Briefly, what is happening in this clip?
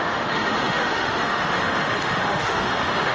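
Steady, even rushing outdoor noise.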